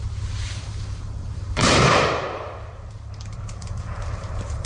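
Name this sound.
shotgun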